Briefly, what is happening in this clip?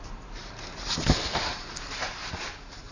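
Pencil scratching and rubbing on a paper sketchpad in short, faint, irregular strokes.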